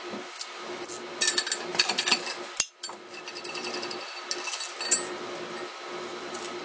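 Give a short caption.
Socket ratchet wrench clicking in rapid runs as a bolt is turned to press a new bushing into an aluminium gimbal ring.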